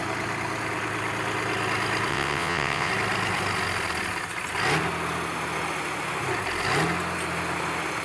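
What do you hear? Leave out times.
Diesel engine of a Kirovets K-700-series articulated tractor stuck in deep snow, running and revving up again and again as it tries to pull free.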